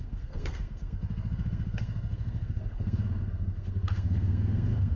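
A small engine running with a fast, even low putter that gets louder from about three seconds in, with a few sharp clicks over it.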